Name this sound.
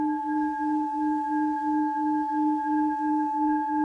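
singing bowl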